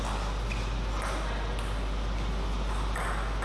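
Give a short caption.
Table tennis ball clicking off bats and the table in several short bursts of rapid ticks, with pauses between rallies. A steady low hum runs underneath.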